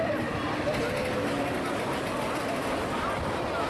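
Spinning amusement ride running: a steady mechanical noise from the machinery and the swinging cars, with indistinct voices of people nearby.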